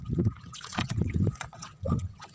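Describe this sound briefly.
Water splashing and sloshing in uneven surges, with many short sharp splashes over low, thumping swells.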